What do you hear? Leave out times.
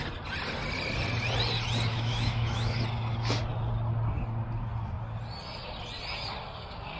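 Losi LST 3XLE brushless electric RC monster truck driving on grass: the motor and drivetrain whine in several bursts that rise and fall in pitch as it accelerates and lets off.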